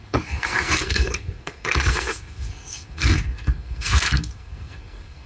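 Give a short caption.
Plastic clattering and rustling of a DVD player's disc loader mechanism being turned over by hand and put down on a table.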